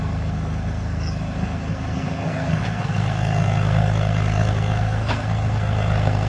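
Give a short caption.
Komatsu PC78UU mini excavator's diesel engine working under hydraulic load beside an idling dump truck.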